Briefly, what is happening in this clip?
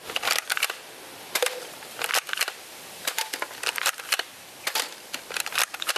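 Irregular plastic clicks and rattles from a toy dart blaster with a revolving drum being handled, over a steady faint hiss.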